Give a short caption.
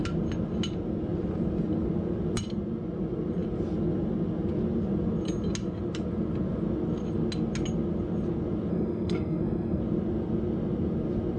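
Hand hammer striking iron held in tongs on an anvil: irregular blows, often two or three close together, each with a short metallic ring. A steady low rumble runs underneath.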